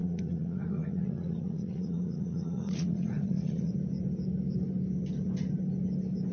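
A motor running steadily nearby: an even low rumble with a constant hum, and a sharp click about two and a half seconds in.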